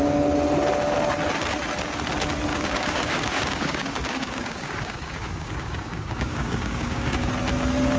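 Motorcycle cruising at steady speed on the highway: a steady engine hum under heavy wind and road noise on the rider's mic. The hum fades for a few seconds mid-way and returns, then cuts off abruptly shortly before the end.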